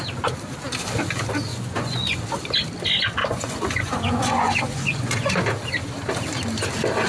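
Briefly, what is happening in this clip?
Chickens clucking in the background over many small scattered clicks and rustles.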